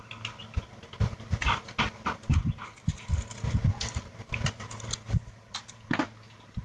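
Irregular small clicks, taps and scrapes of a screwdriver and prying tool working the plastic casing of a Samsung GT-E1195 flip phone loose.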